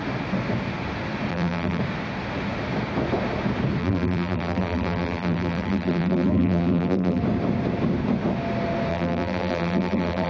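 Cabin running noise of an E6-series Shinkansen car: a steady low rumble, with faint whining tones coming in during the second half.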